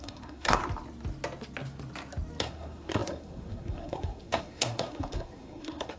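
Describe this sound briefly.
Homemade chain-reaction machine running: ping-pong balls and plastic parts clicking, tapping and rattling along orange plastic track, K'NEX pieces and wooden sticks. The clicks are light and irregular, with a few louder knocks.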